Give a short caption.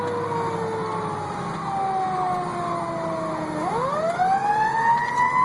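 Fire engine's siren, heard from inside the cab on an emergency response, over the truck's engine drone.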